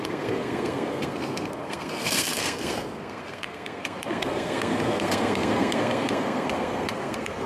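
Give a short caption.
Open wood fire crackling, with scattered sharp pops over a steady rushing background.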